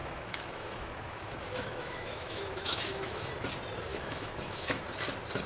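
A hand mixing dry flour in a steel bowl: soft, irregular rustling and scraping strokes.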